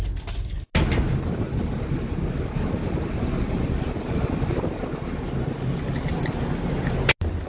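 Low rumble inside a car as it drives onto a car ferry, then, after a cut about a second in, wind buffeting the microphone on the ferry's open deck over a steady low rumble.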